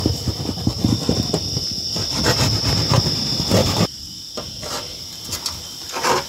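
Metal slotted spoon scraping and prying around the dough seal of an aluminium pot lid to break it open, with scattered light metallic clicks; the scraping stops about three and a half seconds in. Crickets chirr steadily throughout.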